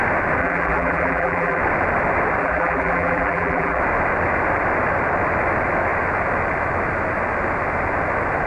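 Falcon 1 first-stage Merlin engine burning, heard through the rocket's onboard microphone as a steady, muffled rushing noise like radio static.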